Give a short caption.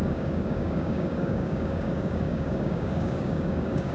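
Boeing 737-800 cabin noise in flight: a steady rumble of the CFM56 engines and airflow with a thin steady hum.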